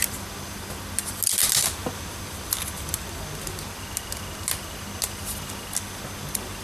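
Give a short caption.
Small plastic and metal clicks and taps from handling an opened smartphone's frame and circuit board.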